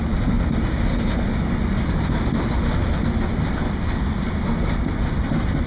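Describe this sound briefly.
Container flat wagons of a long freight train rolling past close by: a steady rumble of steel wheels on rail, with a continuous run of fine clicks and clacks from the wheels over the rail joints.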